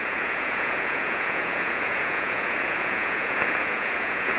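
Steady receiver hiss of band noise from an amateur radio transceiver in SSB receive mode on the 40-metre band, cut off sharply above the voice passband. No signal is on the frequency.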